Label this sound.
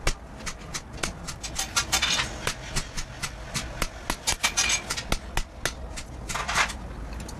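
metal tapping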